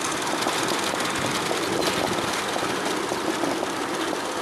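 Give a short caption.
Small live-steam garden-railway locomotive running: a steady hiss and chuff of steam.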